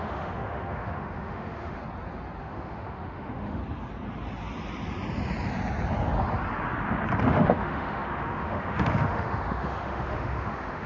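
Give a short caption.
Cars driving across the railroad grade crossing, their tyre noise swelling and fading as each passes, with a few sharp thumps as wheels go over the rails. Wind buffets the microphone.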